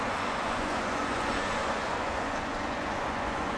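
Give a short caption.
New Holland CR twin-rotor combine harvesters running steadily while cutting and threshing rapeseed, a constant loud machine drone.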